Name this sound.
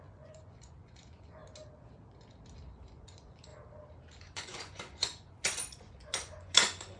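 metal tools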